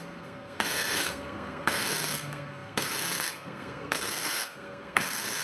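Gasless flux-core MIG welding arc, 0.8 mm wire on thin hollow steel tube: a crackling sizzle in short stitch bursts, six of them, about one a second, each starting abruptly. The welds are laid in stages rather than one long bead so the thin tube does not burn through.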